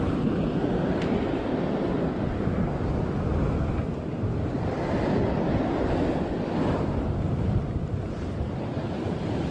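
Sea waves breaking and washing over a rocky shore directly below, an unbroken hiss of surf that swells louder with each wave.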